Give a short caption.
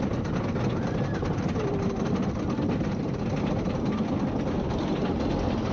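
Wooden roller coaster train being hauled up its chain lift hill: a steady, continuous clatter of the lift chain and anti-rollback dogs under the cars, with riders' voices now and then.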